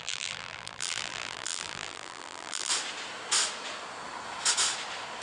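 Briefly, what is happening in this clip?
Steam-driven air pump of a PKP Pt47 steam locomotive working while the engine stands.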